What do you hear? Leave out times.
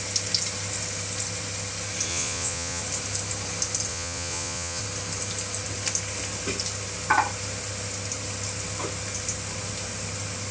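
Parboiled elephant foot yam slices frying in groundnut oil in a steel kadai: a steady sizzle with scattered fine crackles.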